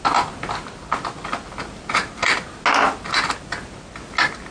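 A run of small, irregular clicks and taps: a small screwdriver turning 2 mm screws out of a hollow plastic toy part, and the plastic parts being handled. The loudest click comes about three seconds in.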